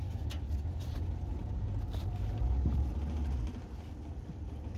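Pontoon boat's outboard motor running at low speed as the boat is eased up to a float, a steady low rumble with a few light knocks.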